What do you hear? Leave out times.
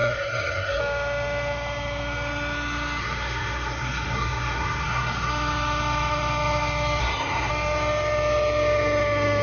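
Century Hawk Pro radio-controlled helicopter in flight, its motor and rotor giving a steady whine that drifts slightly up and down in pitch.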